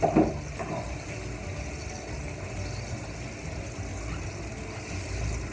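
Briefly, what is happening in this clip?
Egg-battered chicken feet deep-frying in hot oil in a pan, with a steady sizzle as they cook toward golden and crispy.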